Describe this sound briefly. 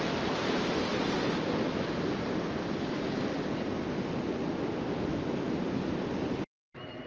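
Ocean surf washing steadily against a rocky shore.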